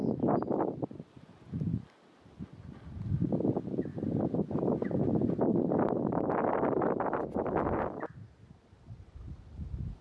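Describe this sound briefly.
Hiker's footsteps on a sandy, rocky bush track.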